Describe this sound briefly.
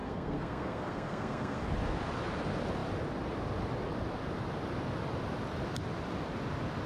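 Rushing water of river rapids tumbling over and around boulders, a steady noise that swells slightly over the span.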